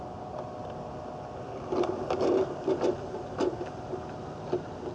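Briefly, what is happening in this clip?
Small battery-powered garden railway locomotive running, its electric motor humming steadily as it pulls a box van away.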